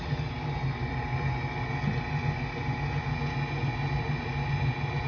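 Cuisinart stand mixer running steadily, its flat beater mixing thin chocolate cake batter; a constant motor whine and hum.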